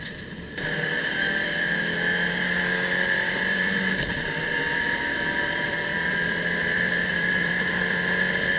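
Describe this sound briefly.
In-car sound of an Abarth 500 race car's turbocharged four-cylinder engine at speed, pulling hard at high revs.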